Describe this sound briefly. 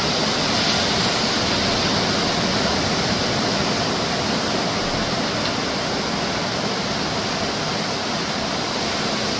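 Surf breaking on a Gulf of Mexico beach: a steady wash of noise that swells and eases slowly.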